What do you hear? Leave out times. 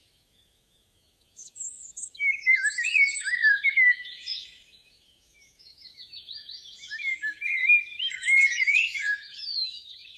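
Songbird singing.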